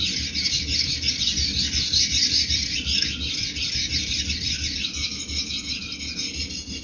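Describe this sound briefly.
A carbon-steel-cored kitchen knife is stroked back and forth across an Imanishi Bester #1000 water stone, making a continuous scratchy rasp of steel on stone. The rasp comes from a hard, fast-cutting stone that removes metal aggressively.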